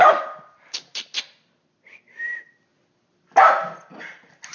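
West Highland white terrier puppy barking, two loud barks about three seconds apart, with shorter sharp sounds and a brief high-pitched note between them.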